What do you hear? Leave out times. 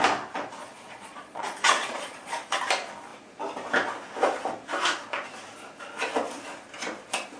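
Cardboard boxes and a battery charger with its cable being handled and packed on a tabletop. A continuous rustle comes first.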